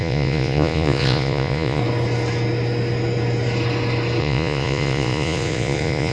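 Steady low electrical hum with a fainter steady higher tone over it, from the lab apparatus that drives the vapor flow, running at a set speed. There is a short faint sound about half a second in.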